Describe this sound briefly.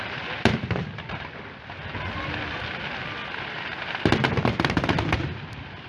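Aerial firework shells bursting.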